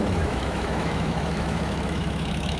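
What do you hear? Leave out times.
An engine idling steadily.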